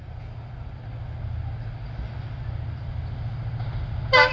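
WDP4D diesel locomotive approaching at speed: a low rumble that grows steadily louder, then the locomotive's horn sounding near the end, a short blast followed at once by a second one.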